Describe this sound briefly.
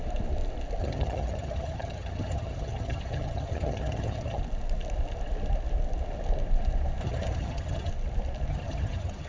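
Underwater ambience picked up by a submerged camera.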